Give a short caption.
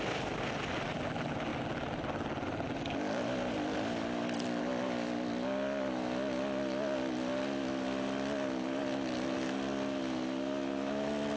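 Off-road motorcycle engine running under changing throttle, its pitch rising and falling.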